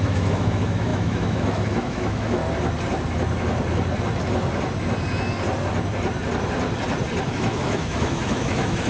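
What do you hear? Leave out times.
Stationary steam engines running.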